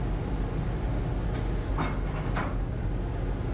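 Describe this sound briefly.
Steady low drone of a fishing vessel's engines and deck machinery, with a few short sharp knocks.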